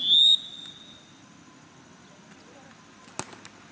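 A referee's whistle blows one short blast that rises slightly in pitch, signalling the corner kick. About three and a half seconds in, the football is kicked with a single sharp smack.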